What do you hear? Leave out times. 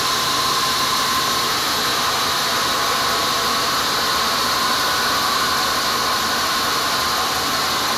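Large sawmill band saw cutting through a teak log.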